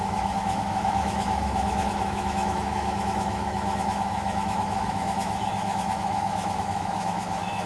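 Sonyo 100-litre belt-driven air compressor running: the electric motor driving the pump through a V-belt with a steady, unchanging hum.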